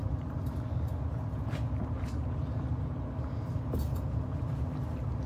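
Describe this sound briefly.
Miniature pinscher puppies eating dry kibble from a bowl: scattered crunches and sharp clicks of kibble over a steady low rumble.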